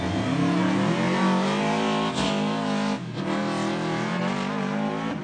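Subaru Legacy rally car's flat-four engine accelerating hard past close by, its pitch climbing with the revs, cut by a gear change about two and a half seconds in, then climbing again to another shift near the end.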